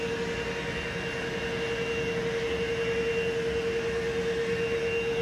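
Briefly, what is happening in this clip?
Hose-fed pet grooming dryer blowing air steadily: a constant whine over a rush of air, with no change in speed.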